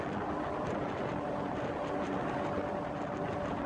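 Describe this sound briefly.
Jet ski engine running steadily under way, a whining engine tone over a constant rushing noise.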